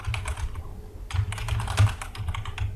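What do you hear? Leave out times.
Typing on a computer keyboard: irregular runs of key clicks.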